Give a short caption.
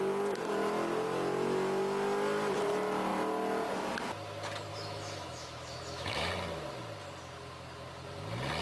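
Ford Mustang GT's 4.6-litre V8 through a Pypes Violator exhaust, accelerating hard under full throttle: the engine note climbs in pitch and drops back at each automatic upshift, run after run. Most of it is heard from inside the cabin.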